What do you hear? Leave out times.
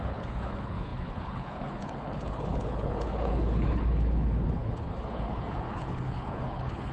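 City traffic heard from a moving kick scooter: steady road and wind noise on the microphone.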